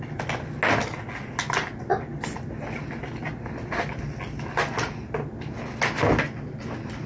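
Cardboard and plastic toy packaging being handled and pulled open by hand: scattered crackles and knocks, with two louder knocks, one about half a second in and one near the end.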